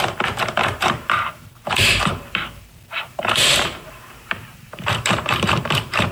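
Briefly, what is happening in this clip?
Pushbuttons on a motor-control pushbutton station being pressed and released, with control relays clicking in and out as the pilot lights switch on. A handful of sharp clacks, with runs of quick, lighter clicking between them.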